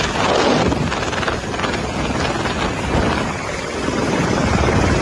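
Helicopter engine and rotor noise heard from inside the cabin: a steady loud rush with wind on the microphone.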